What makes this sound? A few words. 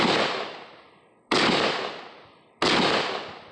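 gunshot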